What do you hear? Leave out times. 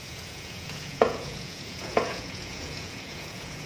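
Meat and bell pepper strips sizzling steadily in a non-stick frying pan.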